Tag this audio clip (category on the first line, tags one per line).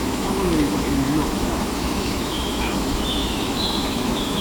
Soundscapes > Nature
weather-data
sound-installation
artistic-intervention
data-to-sound
soundscape
raspberry-pi
nature
phenological-recording
field-recording
alice-holt-forest
Dendrophone
modified-soundscape
natural-soundscape